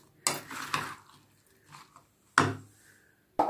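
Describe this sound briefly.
Metal spoon scraping and clinking against the bowl while stirring a thick yogurt-and-mayonnaise vegetable salad.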